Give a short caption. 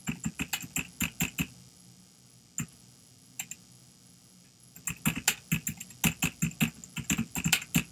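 Typing on a computer keyboard: several runs of rapid key clicks with short pauses between, and a few single taps before the first run.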